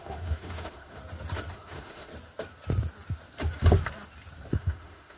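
Kittens scuffling and wrestling on wooden boards and against a woven basket: soft thumps, pattering and rustling, loudest around two and a half and three and a half seconds in. Faint bird calls sound in the background.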